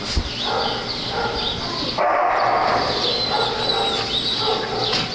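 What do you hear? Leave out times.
Small dogs play-fighting, with growls and yips.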